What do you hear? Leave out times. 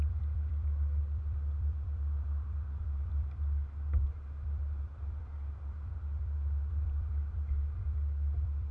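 Low, steady rumble of water and wind on a GoPro mounted on a kayak's bow as the kayak glides.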